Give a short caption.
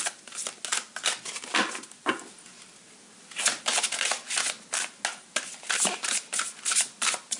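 A large gilt-edged Oracle de Kuan Yin oracle card deck being shuffled by hand, in quick runs of card flicks and slaps.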